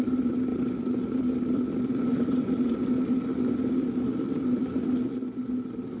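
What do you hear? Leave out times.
Electric blender running steadily, pureeing cooked hot peppers, tomato and onion into a thick pepper sauce.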